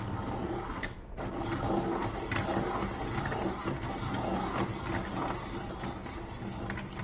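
Hand-cranked, steel-bodied table-top rotary pencil sharpener being cranked steadily, its cutters shaving a pencil: a continuous mechanical whirr with small clicks.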